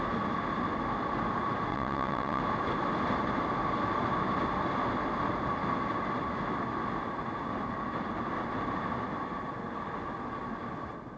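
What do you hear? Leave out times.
Steady riding noise from an Aprilia SR 150 scooter at cruising speed: wind on the microphone mixed with the drone of its single-cylinder engine and the tyres on the road.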